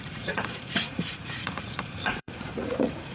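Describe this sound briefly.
Meat cleaver chopping raw pork belly on a thick round wooden chopping block.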